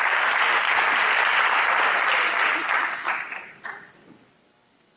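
Audience applauding, thinning out and dying away about four seconds in.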